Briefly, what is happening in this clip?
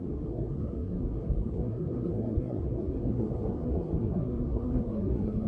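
Wind buffeting the microphone: a steady low rumble.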